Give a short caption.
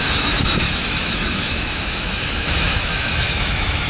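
Boeing 767-300ER jet engines on landing.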